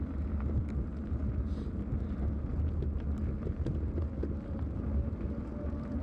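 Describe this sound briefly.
Wind buffeting the microphone of a camera riding on a moving bicycle, a steady heavy rumble throughout.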